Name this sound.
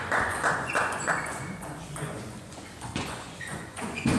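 applause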